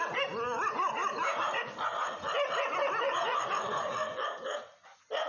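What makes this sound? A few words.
dog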